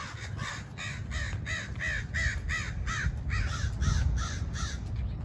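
A bird giving a rapid series of about fourteen short harsh calls, close to three a second, stopping about four and a half seconds in.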